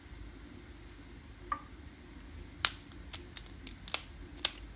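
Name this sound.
lipstick tube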